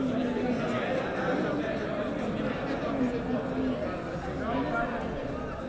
People having nice time in a square in the district of Gracia, Barcelona, during night.
Barcelona, Spain, 7 January 2011